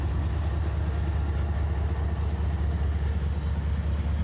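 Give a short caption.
Covered hopper cars of a freight train rolling past with a steady low rumble and fast clicking of wheels over the rail.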